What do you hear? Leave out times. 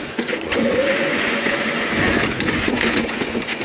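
Mountain bike riding over a dirt and rock trail: tyre noise on the ground with a run of rattling clicks and knocks from the bike over bumps.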